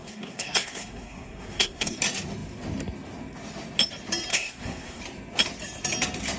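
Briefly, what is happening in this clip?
Thin sheet-steel trowel blanks clinking and clattering against each other as they are handled and fed between the steel rollers of a small motor-driven roller machine, over a steady low hum.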